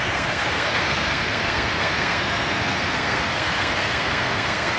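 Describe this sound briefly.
Water pouring over a low river dam: a steady, continuous rush of white water.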